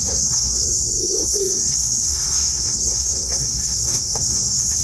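Steady high-pitched chorus of insects, with a faint wavering tone that comes and goes and a few small clicks.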